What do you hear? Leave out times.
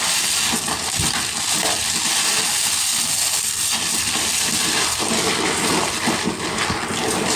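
Sudsy sponges squeezed by hand in soapy water.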